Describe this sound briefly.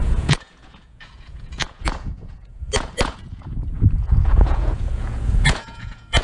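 Handgun shots in a timed IDPA course of fire: about eleven sharp reports, many in quick pairs, with short gaps between strings as the shooter moves.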